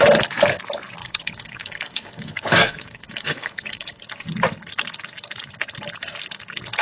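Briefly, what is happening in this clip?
Fried snakehead fish pieces tipped from a steel bowl into boiling curry in a metal kadai and stirred with a metal spatula: irregular splashes and sharp clinks of metal on metal.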